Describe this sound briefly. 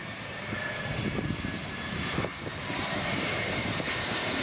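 Twin-engine jet airliner on final approach, gear down, passing low overhead.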